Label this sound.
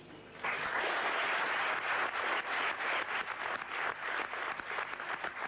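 applause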